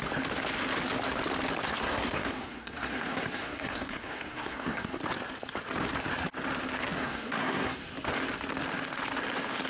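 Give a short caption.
Evil The Calling mountain bike descending a stony gravel trail at speed. The tyres crunch over loose stones and the bike rattles and clatters over bumps.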